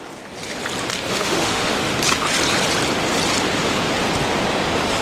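Ocean surf breaking and washing up a beach, swelling about a second in and then steady.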